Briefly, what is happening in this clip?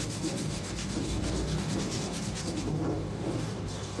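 Fingers scrubbing a shampoo-lathered scalp.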